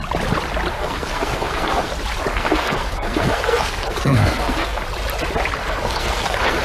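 Shallow stream water sloshing and splashing as a child wades through it in boots, over a steady wash of water noise. A short voice sound comes about halfway through.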